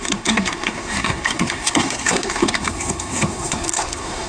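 Wheel nuts being spun off the studs of a steel car wheel with a breaker bar and socket, then by hand: an irregular run of light metallic clicks and rattles.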